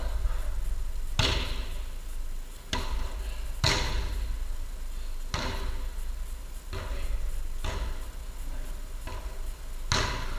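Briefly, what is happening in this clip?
A footvolley ball being struck again and again by players' feet, heads and chests during a rally.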